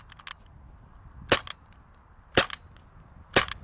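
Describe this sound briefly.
First Strike Tiberius Arms T9.1 CO2 paintball gun firing semi-auto.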